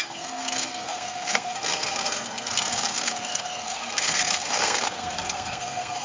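Metal clanks and knocks from a motorcycle being shifted about on a scissor-type motorcycle lift, with a longer scraping rattle about four seconds in.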